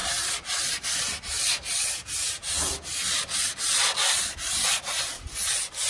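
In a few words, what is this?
sandpaper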